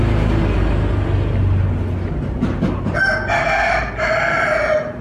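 A bird's drawn-out crowing call lasting about two seconds, starting past the halfway point and the loudest sound here, after a low rumble.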